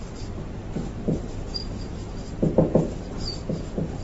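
Marker pen writing on a whiteboard: faint scattered strokes of the tip on the board, with a few brief squeaks.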